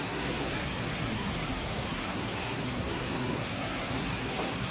Soundscapes > Nature
Leaves rustling
Recorded using a ZOOM H2essential recorder on a windy day.